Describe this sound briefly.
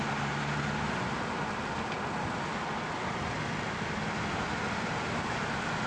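Car engine and road noise heard from inside the cabin, growing steadily louder as the car picks up speed.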